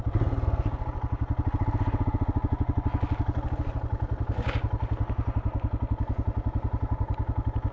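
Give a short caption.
Royal Enfield Himalayan's 411 cc single-cylinder engine running at low, steady revs, its firing pulses close and even. A few sharp knocks sound over it now and then.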